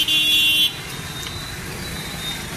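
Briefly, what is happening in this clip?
Street traffic rumbling.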